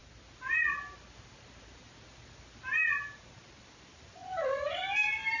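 A cat meowing three times: two short meows about two seconds apart, then a longer meow that dips and then rises in pitch.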